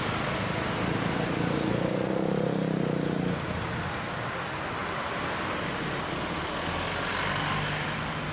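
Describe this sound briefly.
Busy city street traffic: a steady run of passing vehicles with occasional horn toots.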